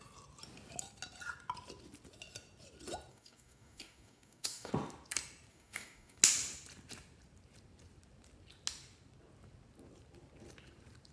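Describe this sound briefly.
Glossy slime squeezed and pressed between hands, giving irregular wet crackles, pops and squelches.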